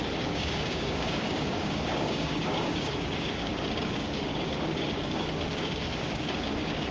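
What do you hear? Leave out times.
Shaftless threshing machine running steadily, with straw tumbling and beating inside its wire-cage drum under a continuous mechanical drone.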